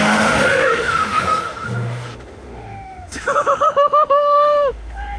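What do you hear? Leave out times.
A Corvette's LS3 V8 revs hard as its rear tyres spin and squeal through donuts.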